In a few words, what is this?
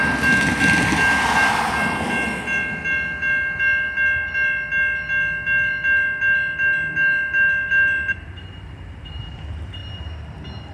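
train horn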